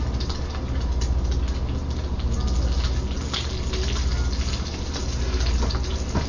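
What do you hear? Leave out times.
Bacon sizzling in a cast iron skillet, a steady crackle with many sharp little pops, over a low pulsing hum.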